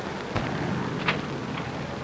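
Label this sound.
traffic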